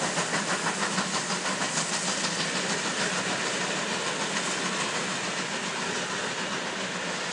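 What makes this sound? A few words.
steam locomotive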